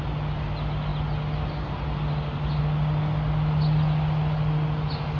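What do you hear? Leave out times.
Backyard ambience: a steady low hum.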